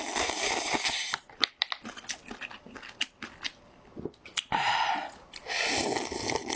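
Close-miked eating of instant cup noodles: a long slurp of noodles, then wet chewing clicks, then two slurps about four and a half and five and a half seconds in as the cup is raised to the mouth, with quieter chewing near the end.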